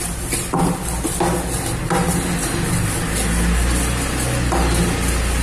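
Hands kneading a ball of maida dough on a wooden board: soft rubbing and pressing, with a few light knocks about 0.5, 1.2, 1.9 and 4.5 seconds in.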